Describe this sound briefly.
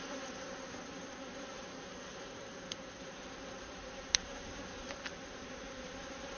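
Honeybees buzzing around an opened hive, a steady drone.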